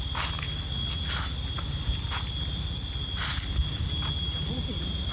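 Footsteps on a dirt path scattered with dry leaves, short irregular steps, over a steady high-pitched drone of forest insects.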